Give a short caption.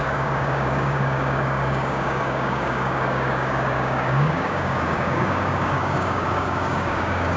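Car driving on a paved road, heard from inside the cabin: a steady engine hum under tyre and road noise.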